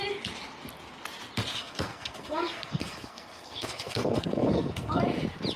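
A football being passed against a wall and trapped on artificial turf: several sharp knocks of boot on ball and ball on wall, with a busier run of touches and shuffling steps about three and a half seconds in.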